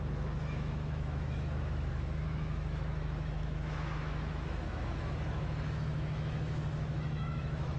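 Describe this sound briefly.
Engine-driven generator running with a steady low hum, under the chatter of a street crowd.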